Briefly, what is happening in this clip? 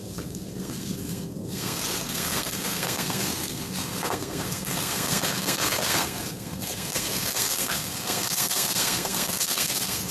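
Plastic packaging wrap being pulled and handled.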